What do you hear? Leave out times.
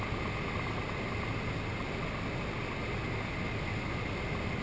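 SD1 Minisport ultralight aircraft's engine and airflow making a steady drone at constant power, with no change in pitch or loudness.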